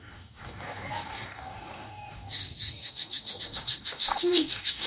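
Birds calling outdoors. From about two and a half seconds in, a rapid, evenly repeated run of high-pitched notes, around seven a second, is the loudest sound. Fainter, lower calls come before it.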